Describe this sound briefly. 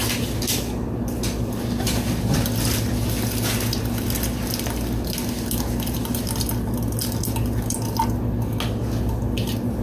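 Blended tomato pulp being pressed through a mesh strainer with a plastic tamper: soft squishing and scraping, with juice dripping through and a few light clicks of the tamper against the strainer.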